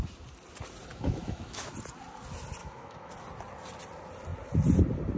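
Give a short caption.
Footsteps on grass and paving with rustling and handling noise, irregular rather than a steady rhythm.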